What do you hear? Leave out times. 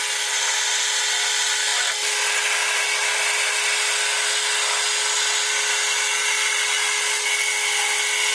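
A few clicks and knocks as the cast-iron tailstock of a wood lathe is wound in and locked against a wooden blank.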